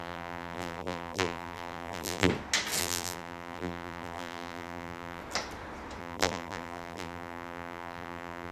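Jeep JK's fiberglass bonnet being unlatched and lifted open: a string of sharp clicks and knocks from the catches and the bonnet, the loudest about two and a half seconds in, followed at once by a brief scraping hiss.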